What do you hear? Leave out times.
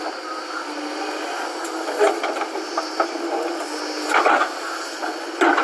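JCB 3DX backhoe loader's diesel engine running steadily.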